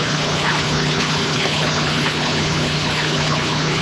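Engine of the tow vehicle running with a steady low hum as the trailered boat is backed down a launch ramp, under a steady hiss.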